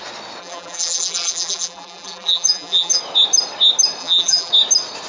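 Songbirds singing in spring: a quick high trill of about eight notes, then a repeated two-note phrase, high then lower, sung six times in a row.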